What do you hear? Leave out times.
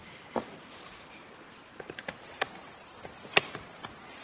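Insects in meadow grass chirring in a steady, high-pitched drone, with a few faint clicks and low thumps scattered through it.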